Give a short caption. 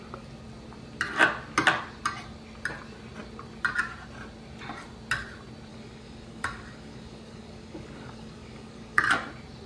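Eating sounds: a metal fork clinking and scraping on a plate, with chewing and lip-smacking in between, as irregular short clicks and smacks.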